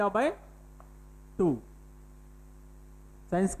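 Steady electrical mains hum running under the recording, heard plainly in the pauses between a man's short spoken phrases at the start, once briefly in the middle and again near the end.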